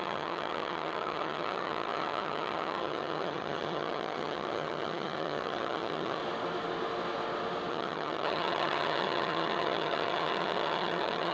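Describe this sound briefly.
Lucas horizontal boring mill face-milling a heat exchanger plate on its final finishing pass: a steady machining whir with held tones.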